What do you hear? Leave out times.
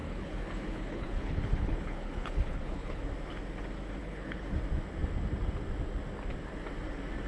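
Off-road 4x4 driving slowly over a rocky dirt trail: a steady low engine and drivetrain rumble, with a few short knocks from stones under the tires.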